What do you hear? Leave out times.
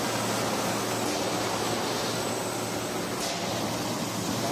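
Automatic wide-panel sanding machine running, its motors, spinning sanding heads and brush rollers and dust extraction making a loud, steady whir with a low hum.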